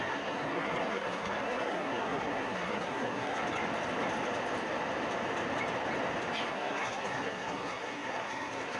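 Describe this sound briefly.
Kintetsu Nara Line rapid express train running at speed through a tunnel, heard from the front of the train: a steady rumble of wheels on rail.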